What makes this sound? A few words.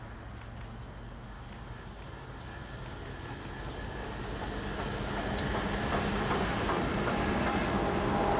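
steam locomotive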